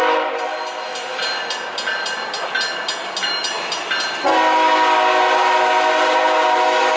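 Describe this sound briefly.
CSX diesel locomotive's multi-chime horn sounding four blasts for a street grade crossing.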